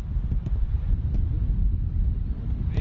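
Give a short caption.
Wind buffeting the microphone, a loud, steady low rumble, with a few faint sharp knocks of a football being kicked.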